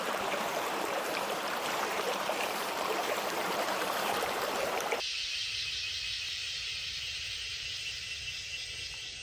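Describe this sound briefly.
Forest insect chorus, a steady high-pitched buzzing.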